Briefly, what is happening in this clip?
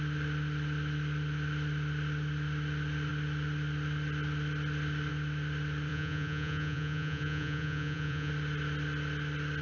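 Light aircraft's propeller engine running steadily in flight, a constant drone with several held pitches and no change in power.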